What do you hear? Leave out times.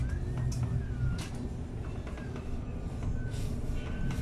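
Inside a city bus on the move: a steady low rumble of the drive and road, with scattered clicks and rattles from the cabin.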